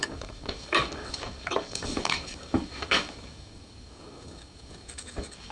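A few faint, scattered clicks and taps of hands handling small tools at a workbench, among them a marker pen, with near silence for about a second and a half near the end.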